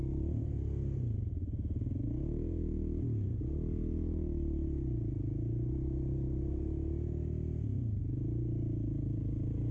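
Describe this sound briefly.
Motor vehicle engine running under changing throttle.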